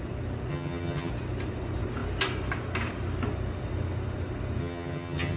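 A few light clicks and knocks of kutsinta molds and a steamer being handled, over a steady low background hum.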